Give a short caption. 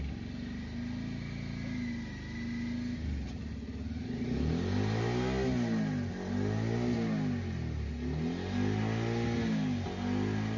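Motorcycle engine revved again and again, its pitch rising and falling with each blip of the throttle.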